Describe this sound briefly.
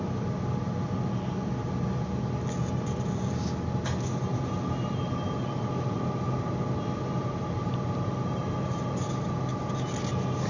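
A steady mechanical hum with a few constant tones, broken by brief rustles of paper sheets being handled and swapped several times.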